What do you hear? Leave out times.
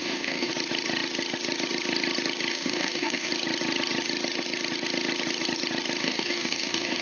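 Maytag Model 72 two-cylinder two-stroke engine running steadily at an even idle.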